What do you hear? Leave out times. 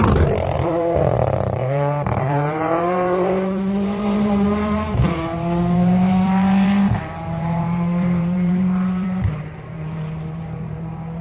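Rally car engine held at a steady note.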